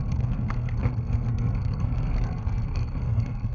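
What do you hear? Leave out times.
Steady rumble of wind buffeting a bike-mounted action camera's microphone, mixed with road-bike tyre noise, while riding at race speed in a pack of cyclists. A few short sharp knocks are scattered through it.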